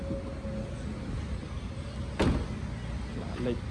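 Tailgate of a 2002 Hyundai Starex van slammed shut: a single loud thud about two-thirds of the way through, over a steady low rumble.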